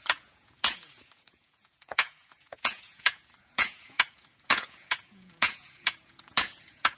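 Hammer striking the spine of a knife blade set into a block of firewood (batoning), splitting it for kindling: sharp metal-on-metal strikes with a clink, about two a second with a short pause near one and a half seconds in.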